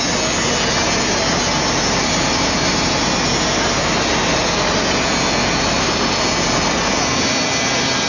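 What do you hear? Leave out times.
Abrasive power cutter, such as an angle grinder, running steadily as it cuts through metal, a continuous harsh grinding.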